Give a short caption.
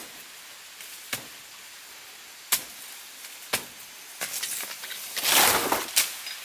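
Machete chopping at undergrowth.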